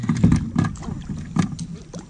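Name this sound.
kayak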